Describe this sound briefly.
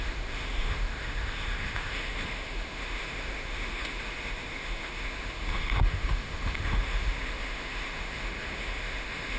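Water washing along the hull of a small El Toro sailing dinghy under sail, a steady rushing with low swells now and then.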